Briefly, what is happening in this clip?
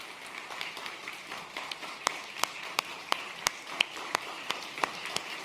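Congregation applauding, with sharp single claps close to the microphone standing out.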